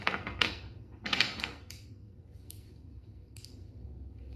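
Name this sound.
magnetic toy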